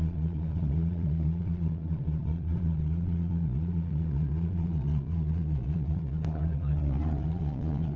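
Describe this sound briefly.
Car engine heard from inside the cabin, running at low revs.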